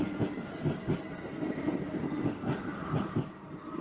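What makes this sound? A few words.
passenger train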